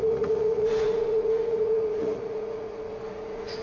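Classical guitar's final note ringing on as a single clear, steady tone, slowly fading away.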